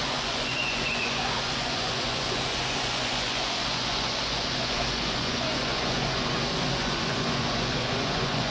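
Heavy rain pouring down, a steady dense hiss with no let-up.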